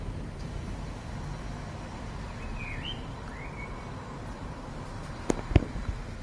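Steady low outdoor rumble under an overcast thunderstorm sky, with a bird giving two short chirps about two and a half seconds in and two sharp knocks near the end.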